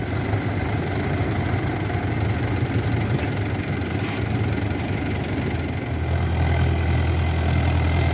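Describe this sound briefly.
Swaraj 843 XM tractor's three-cylinder diesel engine running while it pulls a loaded trolley. Its steady note steps up and down a few times, with a couple of short knocks.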